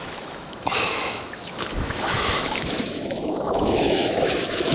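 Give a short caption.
Water splashing and rushing past a surfboard as the surfer paddles into a wave and starts riding it, with spray hissing off the board's rail.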